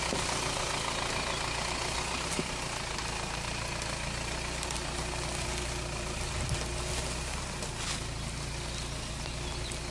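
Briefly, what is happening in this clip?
Jeep Wrangler Rubicon JL's 2.2-litre diesel engine running steadily at low revs while the Jeep crawls off-road.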